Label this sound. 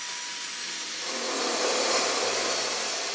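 power tool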